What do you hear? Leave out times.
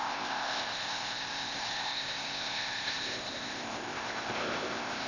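Off-road 4x4's engine running at low speed as it crawls over rock.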